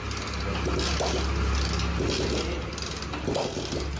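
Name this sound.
motorcycle engine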